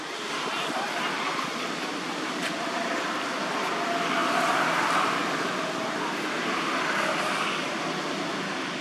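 Steady outdoor background noise: an even, fairly loud wash with no distinct events, with faint distant voices in the middle.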